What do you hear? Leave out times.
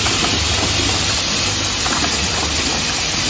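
Automatic hinge assembly machine running: a steady hiss of compressed air from its pneumatic cylinders over the low hum of its vibratory bowl feeders.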